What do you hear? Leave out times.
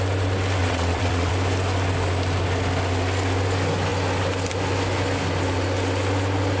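Prinoth AHWI Raptor 800 640-horsepower tracked forestry mulcher working under load: a steady deep engine drone with the mulching head grinding through brush and wood, and a thin high whine that slowly rises and falls in pitch.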